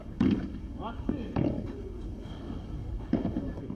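A padel ball struck with a padel racket and bouncing on the court: three sharp knocks, the first the loudest, with a couple of fainter ones between.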